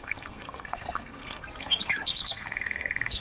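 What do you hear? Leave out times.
Common nightingale singing.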